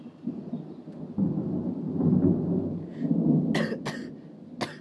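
Thunder rumbling, building to a loud peak in the middle, followed by three sharp cracks in the last second and a half.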